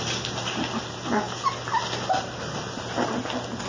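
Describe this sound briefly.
Three-week-old Cane Corso puppies giving short, high squeaks and whimpers in scattered clusters of a few peeps at a time, over faint rustling in wood-shaving bedding.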